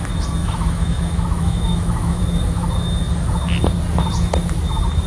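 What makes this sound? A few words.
bird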